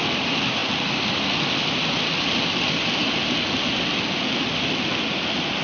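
OO gauge model freight train of short-wheelbase wagons rolling steadily over the track, a continuous hiss of small wheels on rails. It runs smoothly now that the superelevation has been taken out of the track.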